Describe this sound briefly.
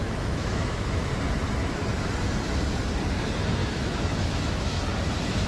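Steady, loud rush of turbulent whitewater where an outflow boils up into a lake, with a strong low rumble under it.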